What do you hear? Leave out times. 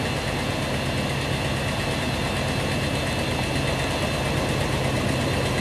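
Off-road 4x4 engine running steadily, growing gradually louder.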